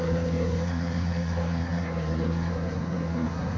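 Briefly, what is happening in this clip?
Caterpillar 340D2 L hydraulic excavator's diesel engine running steadily as it digs coal, with a steady whine over the engine drone. A few faint knocks come through.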